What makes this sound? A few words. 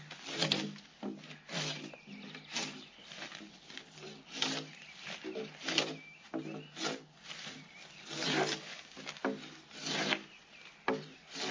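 drawknife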